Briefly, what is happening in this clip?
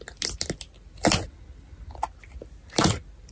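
Clear crunch slime handled and squeezed by hand, its crunchy base crackling and clicking.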